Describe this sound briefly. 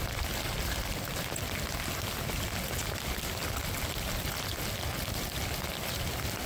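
Steady rain falling: an even hiss with scattered sharper drop impacts.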